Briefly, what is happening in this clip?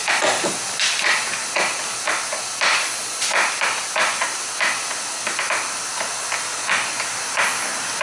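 Hand screwdriver driving screws into a kayak bow-mount plate: irregular runs of small clicks and scrapes from the tool and hardware.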